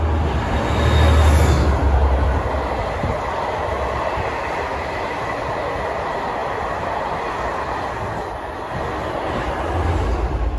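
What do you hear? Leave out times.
Locomotive-hauled passenger train passing at speed.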